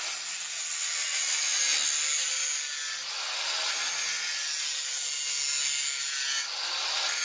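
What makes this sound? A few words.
angle grinder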